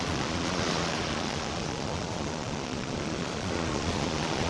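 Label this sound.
ocean surf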